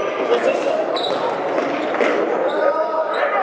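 Indoor youth football in a large sports hall: children and spectators shouting and calling over one another, with the ball thudding as it is kicked and bounces on the hall floor.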